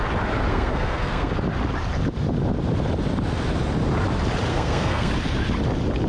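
Breaking surf and whitewater washing around and over an inflatable stand-up paddleboard, with heavy wind buffeting the microphone.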